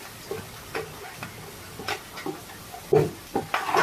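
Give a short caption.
A hand mixing grated onion and oil in a metal cooking pot.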